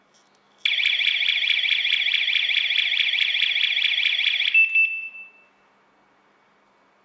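Smart home-security siren set off by its motion detector, sounding a loud, rapidly warbling high-pitched alarm for about four seconds. It starts about half a second in and stops with a short, fading beep.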